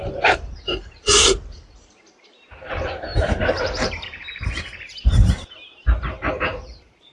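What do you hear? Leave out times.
Small birds calling outdoors.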